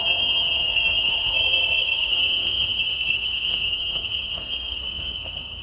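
A high, steady ringing tone from the film's soundtrack, with lower held tones beneath it that die away about two and a half seconds in; the high tone slowly fades out near the end.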